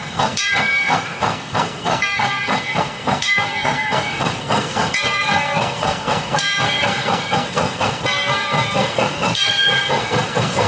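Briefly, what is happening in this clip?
Steam locomotive working.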